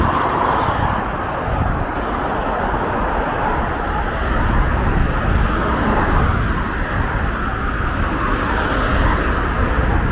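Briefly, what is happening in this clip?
Steady road-traffic noise with a low rumble underneath.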